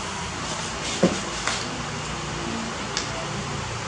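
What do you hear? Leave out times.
Scattered light clicks and taps of handling.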